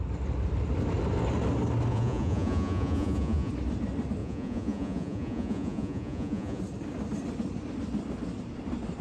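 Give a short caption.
Diesel-hauled freight train passing.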